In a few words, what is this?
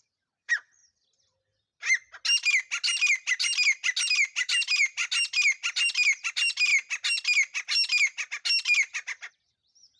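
francolin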